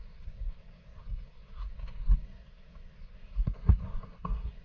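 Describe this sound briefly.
Mountain bike riding over a rough dirt trail: irregular knocks and rattles from bumps, over a low rumble of wind and jolts on the camera's microphone.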